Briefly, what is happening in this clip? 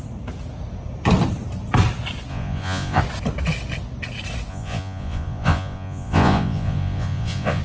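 Basketball shots and bounces.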